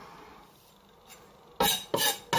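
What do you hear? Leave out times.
Knife finely chopping fresh coriander.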